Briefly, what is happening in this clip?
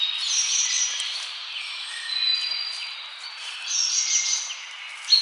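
Forest birdsong: many birds chirping and whistling over one another above a steady background hiss.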